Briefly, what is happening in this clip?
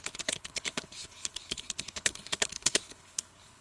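Typing on a computer keyboard.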